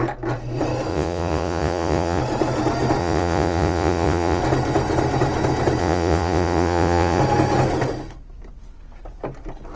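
Electric sewing machine stitching a narrow, very short zigzag (a bar tack), running steadily and then stopping about three-quarters of the way through. A few light clicks follow as the work is handled at the machine.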